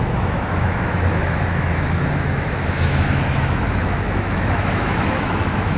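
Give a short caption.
Steady rush of distant road traffic with a low engine hum.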